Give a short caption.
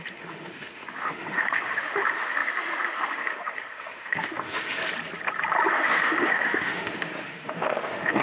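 Water rushing and splashing against a windsurf board under sail, heard close up from the rig, with frequent sharp knocks and spray hits.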